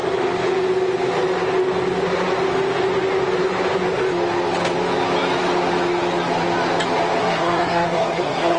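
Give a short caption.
Formula One car engine idling steadily in the pits, an even multi-tone hum.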